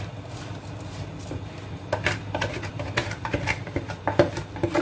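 Chopped glutinous rice being dry-roasted in a wok: irregular light ticks and scrapes, more frequent from about two seconds in, over a low steady hum.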